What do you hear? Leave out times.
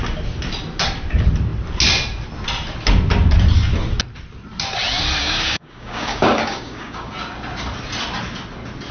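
Power drill running in short bursts into the metal ceiling frame at the W-clips, amid knocks and clatter of metal framing.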